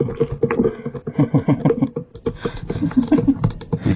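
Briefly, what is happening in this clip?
Rustling and brushing through leafy undergrowth, with irregular scraping and clicking from handled gear.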